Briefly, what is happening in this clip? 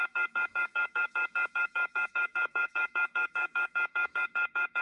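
US telephone off-hook warning tone (receiver off-hook howler): a loud, harsh chord of several high tones beeping on and off rapidly and evenly, with no pause. It signals that a handset has been left off the hook.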